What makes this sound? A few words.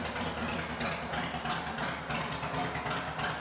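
motorcycle engine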